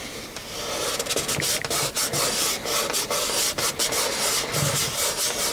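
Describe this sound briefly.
Fingers rubbing a roundel decal down onto a film-covered model wing through the decal's carrier sheet.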